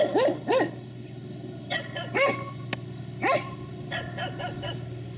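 Dog barking: a quick run of four barks, then single barks about a second apart, fainter toward the end.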